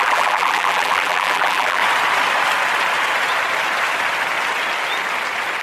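Audience applause, a thick steady clapping that slowly fades away toward the end.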